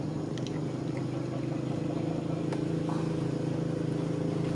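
A steady low mechanical hum, like a motor or engine running, with a few faint clicks.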